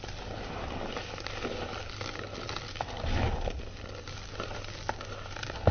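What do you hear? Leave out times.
Hands crumbling and squeezing lumps of reformed gym chalk into loose chalk powder.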